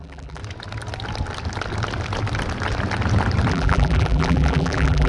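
A brass band's final chord breaks off and rings out briefly, then audience applause builds up and keeps going over a low rumble.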